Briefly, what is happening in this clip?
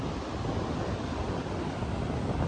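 Wind buffeting the microphone over waves washing onto a sandy beach, a steady rushing noise.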